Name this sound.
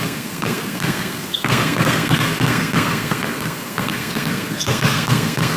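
basketball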